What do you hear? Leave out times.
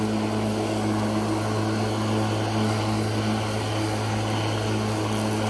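Mowrator S1 Pro battery-electric remote-control mower running over a lawn, a steady motor hum and whine.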